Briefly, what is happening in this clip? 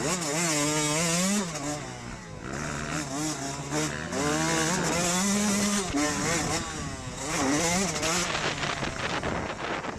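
Motocross bike engine revving hard as it is ridden around a dirt track, its pitch climbing and dropping again and again as the rider works the throttle and shifts.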